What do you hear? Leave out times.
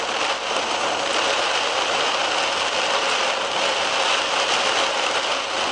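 Heavy rain falling steadily on a car's roof and windscreen, heard from inside the car as a dense patter.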